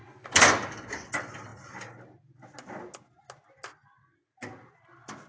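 Irregular clicks and scrapes of an Alexandrine parakeet's beak pecking and gnawing at a brick wall, with one loud knock about half a second in.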